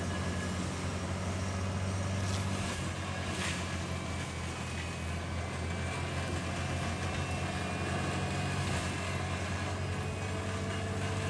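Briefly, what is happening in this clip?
Cat 299D compact track loader running hard, its diesel engine droning under load while the forestry mulcher drum spins with a steady high whine.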